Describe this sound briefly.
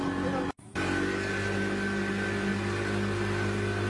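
A boat engine running at a steady speed.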